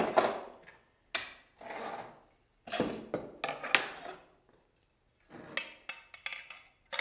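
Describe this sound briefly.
Metal bicycle crankset and chainring parts being handled and fitted on a workbench.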